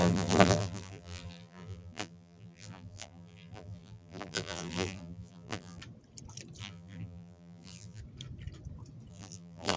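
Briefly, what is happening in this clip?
Scattered knocks and rustles from baiting a hook with squid strips by hand on a small boat's wooden deck, several short handling noises with quiet gaps between them.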